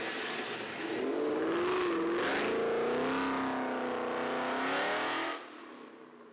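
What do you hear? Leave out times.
Sports cars, among them a Porsche 911 GT3, a BMW M3 and a McLaren MP4-12C, driving past one after another with loud exhausts, engines revving up and down as they pull away.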